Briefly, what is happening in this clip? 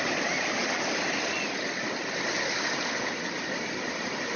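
Ocean surf.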